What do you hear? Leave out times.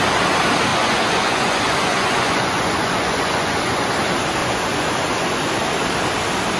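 Flash floodwater rushing and churning through a flooded station entrance: a steady, heavy rush of water.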